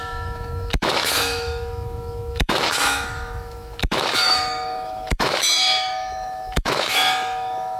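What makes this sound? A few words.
rifle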